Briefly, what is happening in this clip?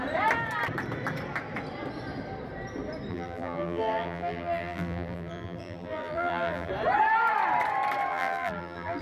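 A basketball bouncing and dribbling on a hardwood gym floor amid sneaker squeaks and the voices of players and spectators, all echoing in a large hall.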